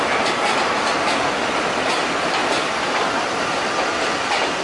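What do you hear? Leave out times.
Vintage subway train rolling past on elevated track.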